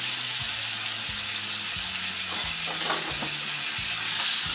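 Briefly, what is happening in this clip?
Catfish pieces deep-frying in hot oil in a wok: a steady, loud sizzle, with now and then a short scrape or tap of a metal spatula against the pan as the fish is turned.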